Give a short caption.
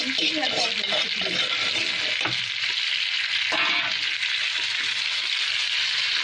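Chicken gizzards and onions frying in hot oil in a non-stick pan, a steady sizzle, while a spatula stirs them with occasional scrapes and knocks against the pan.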